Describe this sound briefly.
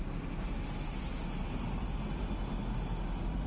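Steady low rumble of an East Rail Line train running on the tracks overhead.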